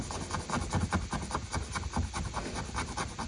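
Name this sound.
scratch card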